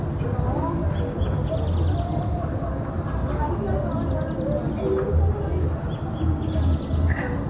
Same place, different day and hour.
San Jacinto de Buena Fe, Ecuador